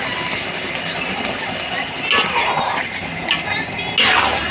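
Duck pieces sizzling and simmering in coconut milk in a wok, a steady low sizzle, with a utensil clinking sharply against the wok twice midway and a louder scrape near the end.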